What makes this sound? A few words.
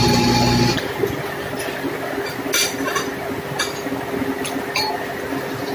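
cutlery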